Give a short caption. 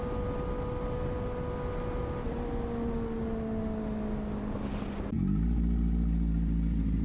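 Kawasaki Z900 inline-four engine. First it cruises steadily.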